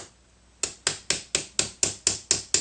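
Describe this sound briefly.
Small hammer tapping a brass punch to drive the polymer rear sight of a Smith & Wesson SD40VE pistol out of its slide: three quick taps, a short pause.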